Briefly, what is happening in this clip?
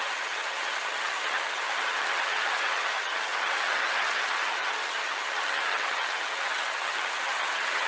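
Water rushing and churning into a sea lock chamber at the foot of the closed gates as the lock levels before opening.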